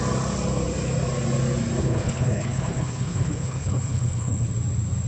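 Steady low rumble of a running engine, even and unbroken, with a thin high steady tone above it.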